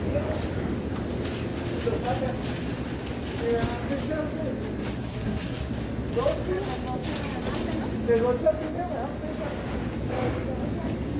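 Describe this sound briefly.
Supermarket ambience: scattered, indistinct voices of shoppers over a steady low rumble.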